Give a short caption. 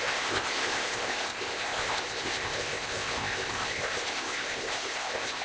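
Fast-flowing forest stream running steadily, an even rush of water with no breaks, and a faint low hum beneath it at times.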